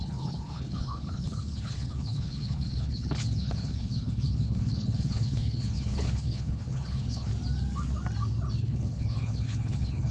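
Chickens clucking amid constant, rapid high-pitched chirping, over a steady low hum.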